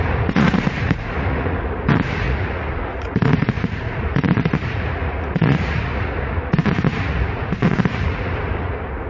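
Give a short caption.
Daytime aerial firework shells bursting overhead: about a dozen sharp, loud bangs, some in quick clusters, with a low rumbling echo between them.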